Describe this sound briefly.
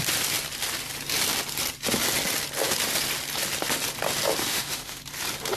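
Thin plastic carry-out bag crinkling and rustling as hands open it, reach in and pull it about.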